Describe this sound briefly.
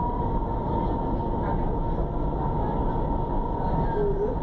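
Inside a CSR-built electric multiple unit under way.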